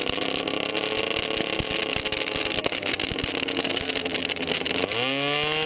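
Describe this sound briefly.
Modified wheelstanding golf cart engines running, their pitch drifting up and down.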